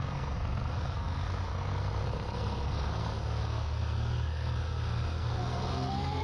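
Yamaha motorcycle engine running steadily at riding speed, with a rush of road and wind noise. About five and a half seconds in, a higher tone rises and holds.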